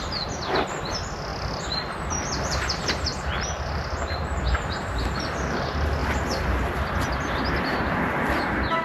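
Small birds chirping and twittering in quick runs of short high chirps, busiest in the first half, over steady faint outdoor background noise.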